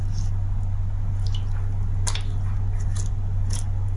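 Wet fingers squeezing crystallized Ariel laundry-detergent paste over a tub of soapy water: soft squishing with a few sharp crackles and drips back into the water. A steady low hum runs underneath.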